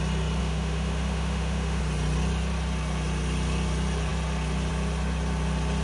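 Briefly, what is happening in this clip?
Portable bandsaw sawmill's engine running steadily at a constant speed, with an even hum that does not change.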